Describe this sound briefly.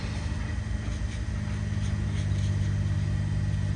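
A watercolour brush stroking paper, heard as soft, light ticks, over a steady low hum.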